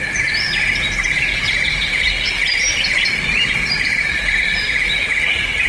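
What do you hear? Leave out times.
Steady, evenly pulsing insect trill.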